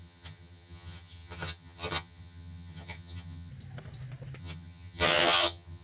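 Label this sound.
impact wrench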